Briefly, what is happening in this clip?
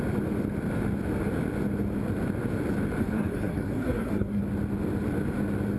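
A GWS Slow Stick's electric motor and propeller droning at a steady, even pitch, with air rushing past, heard from a camera mounted on the flying plane.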